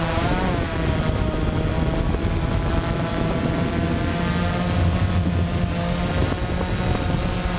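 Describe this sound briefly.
A DJI Phantom FC40 quadcopter's motors and propellers whirring, heard from its onboard camera, several tones drifting up and down in pitch as it manoeuvres. Wind rumbles on the microphone through the first two thirds, and a steady high-pitched whine sits on top throughout.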